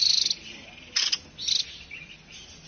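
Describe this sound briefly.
Tepus dada putih babbler calling in a cage: series of short, high, chirping notes repeated in quick clusters.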